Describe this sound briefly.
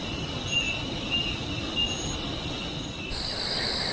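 A faint chorus of insects, buzzing and pulsing in steady high tones.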